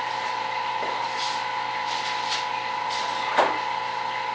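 Steady machine hum with a faint whine, under light off-camera handling rustles and one sharp knock about three and a half seconds in.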